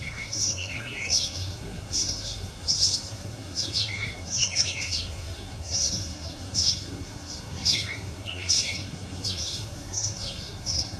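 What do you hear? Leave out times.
Small birds chirping faintly.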